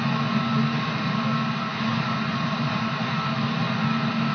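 JR 211 series electric train running at a steady speed: an even rumble from the running gear with the hum of its traction motors, which have external cooling fans. No rail-joint clicks.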